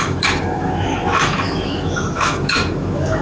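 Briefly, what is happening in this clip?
Hand-lever stainless-steel sev press clicking and clacking as its handle is squeezed again and again to push besan dough out through the die. About seven sharp metallic clicks, irregularly spaced.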